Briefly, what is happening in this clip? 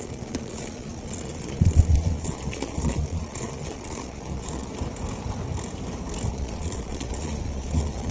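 Old mountain bike rolling along tiled paving.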